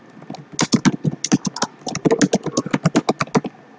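Computer keyboard typing: a quick, uneven run of keystrokes that starts under a second in and goes on until near the end.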